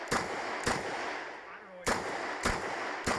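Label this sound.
revolver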